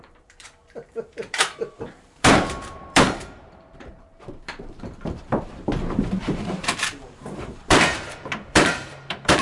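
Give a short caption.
A fast string of about two dozen black-powder gunshots, each hit on a steel target answered by a short metallic ring. The shots come in quick runs.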